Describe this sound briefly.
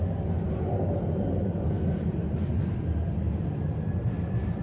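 Inside an electric commuter train.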